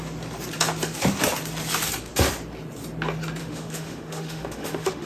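Hands rummaging in a cardboard box: cardboard flaps and plastic bags rustling, with scattered light knocks of bottles and packaging and a thump about two seconds in. A steady low hum runs underneath.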